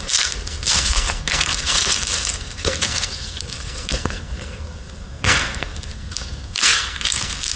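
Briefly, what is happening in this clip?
A hatchet chopping and splitting short wooden rounds into thin pieces of kindling. It gives sharp strikes at irregular intervals throughout, with the crack and splintering of wood as it splits.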